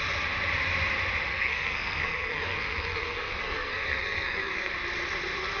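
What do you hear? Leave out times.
Go-kart motor whining, its pitch rising and falling over and over as the kart speeds up on the straights and slows for the corners, over a low wind rumble on the on-board microphone.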